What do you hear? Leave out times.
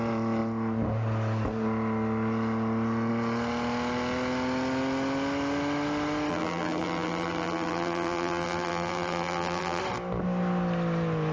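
BMW F80 M3's twin-turbo inline-six under hard acceleration on a race track, its pitch climbing slowly and steadily.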